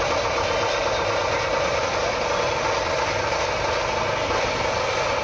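Dhol-tasha ensemble drumming: dhols and tashas played together in a loud, steady wall of sound with no single beat standing out.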